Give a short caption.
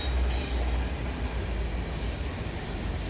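Diesel-hauled freight train passing.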